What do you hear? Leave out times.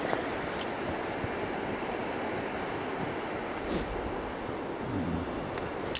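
Shallow creek water running over rocks between ice and snow, a steady rushing noise.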